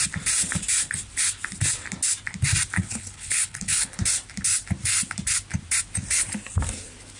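Small plastic trigger spray bottle squirting water onto a paper tissue in quick short hisses, about three a second, to soak it. A few soft handling bumps, the loudest about six and a half seconds in.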